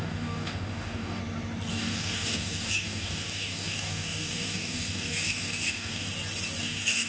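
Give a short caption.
CAT 320C hydraulic excavator's diesel engine running steadily while the boom and bucket work.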